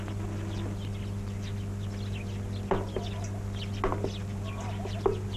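Small birds chirping faintly, with three sharper short sounds about a second apart, over a steady low hum in the old soundtrack.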